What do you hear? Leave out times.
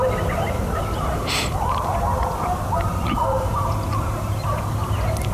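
A pack of deer-chasing hounds baying as they run, many short overlapping barks and bawls from several dogs.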